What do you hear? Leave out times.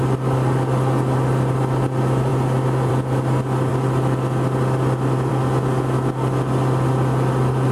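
Cabin drone of a Cessna 162 Skycatcher in cruise flight.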